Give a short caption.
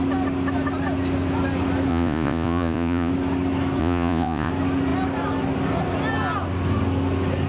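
Steady low machine hum of a fairground thrill ride.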